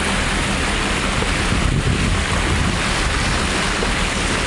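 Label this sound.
boat engine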